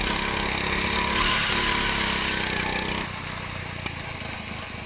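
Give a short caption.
Go-kart engine running at speed, its pitch rising and falling with the throttle.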